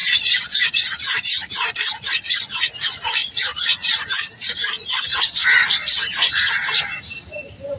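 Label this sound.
file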